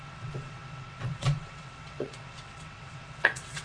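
A few scattered light taps and clicks of trading cards being handled and set down on a tabletop, the sharpest about three and a half seconds in. A faint steady hum runs underneath.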